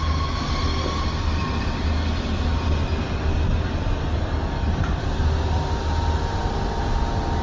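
Bi-mode AGC regional multiple-unit train (B 81500 series) moving slowly along a platform: a steady low running hum with faint whining tones, one of which drops slightly in pitch near the end.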